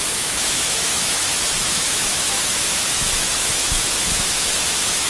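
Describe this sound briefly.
Steady, even hiss with no other sound: the noise floor of the recording in a quiet conference room.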